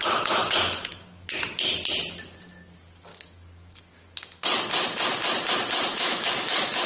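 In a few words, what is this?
hand tool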